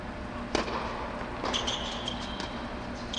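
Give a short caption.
Tennis racket striking the ball in sharp single hits.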